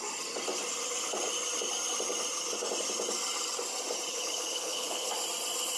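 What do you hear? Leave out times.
Band saw running and cutting through a thick wooden block along a curved line, a steady whining saw noise.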